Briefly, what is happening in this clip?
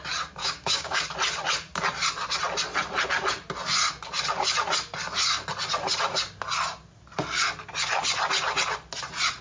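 Metal spoon scraping and stirring around a plastic bowl of glue-and-activator slime mixture, in quick repeated strokes with a few brief pauses.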